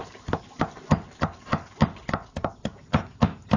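Knife chopping food in an even, steady rhythm of about three strikes a second.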